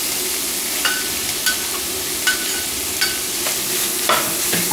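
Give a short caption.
Chicken intestines stir-frying in a metal pan.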